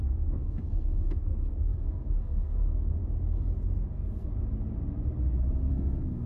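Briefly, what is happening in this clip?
Car engine and tyre rumble heard from inside the cabin while driving slowly through a turn.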